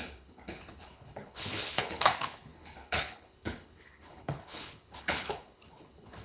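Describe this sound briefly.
Irregular clicks, knocks and scrapes of a screwdriver and hands working on a Stihl MS250 chainsaw's plastic handle housing.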